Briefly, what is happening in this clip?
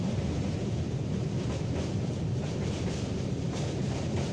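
Express passenger train running over a river bridge, heard from inside a coach: a steady rumble with irregular clatter from the wheels.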